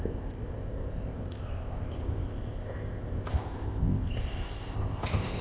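Volleyball being played on a hardwood gym floor in a large hall: three sharp ball strikes about two seconds apart, each ringing on briefly in the room. In the second half come short, high squeaks of shoes on the floor, over a steady murmur of voices.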